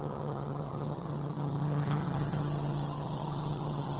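A motor vehicle engine idling steadily, swelling louder for a moment about two seconds in, with a faint click at the same point.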